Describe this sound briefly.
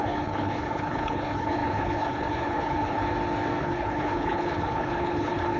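Metal lathe running steadily with a constant hum and whine from its drive while a spiral-flute reamer is fed into a hole in a steel block.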